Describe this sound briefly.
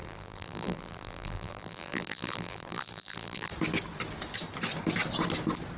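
A spoon stirring honey butter (softened butter, honey, brown sugar and cinnamon) in a double-walled camp bowl.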